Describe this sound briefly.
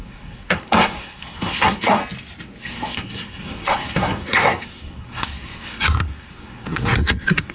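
Wooden boards being handled on a concrete floor: irregular knocks, scrapes and clatter as planks are pulled from a pile and set down.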